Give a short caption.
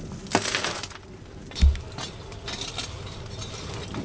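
Clatter of metal tools and lids on large aluminium cooking pots, with knocks and crackles as burning coals are heaped onto the pot lids for dum cooking.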